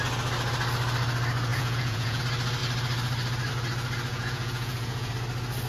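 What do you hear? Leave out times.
A motor running with a steady low hum that holds the same pitch and level throughout.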